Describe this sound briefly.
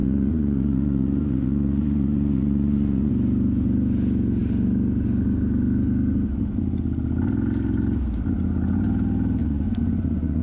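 ATV engine revving.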